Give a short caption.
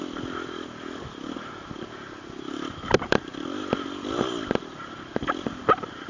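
Dirt bike engine revving.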